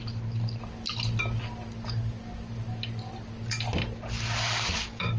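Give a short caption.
A metal spoon clicking against a ceramic bowl, with chewing, while someone eats hot instant noodles. A steady low hum runs underneath.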